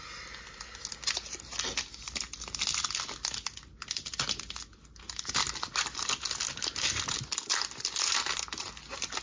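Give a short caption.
Foil wrapper of a Panini Prizm basketball card pack being torn open and crinkled by hand.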